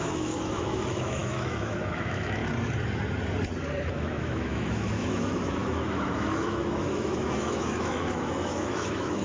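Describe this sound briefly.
Pack of BriSCA F1 stock cars' V8 engines racing round the oval, their pitch rising and falling as the cars accelerate and back off through the bends.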